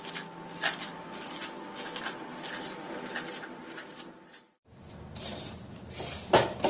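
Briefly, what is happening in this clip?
Knife chopping fresh coriander on a wooden cutting board, irregular taps of the blade hitting the board.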